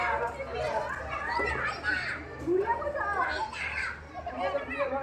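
Children's high voices shouting and chattering at play.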